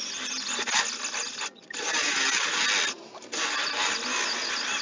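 Cordless drill with an oiled step drill bit boring through a metal bracket, making a harsh scraping cut. The cut breaks off briefly twice, about two and three seconds in, and stops just before the end.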